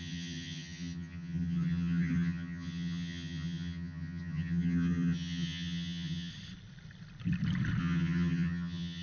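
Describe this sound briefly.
Scuba diver breathing through a regulator underwater: a hissing inhale through the demand valve.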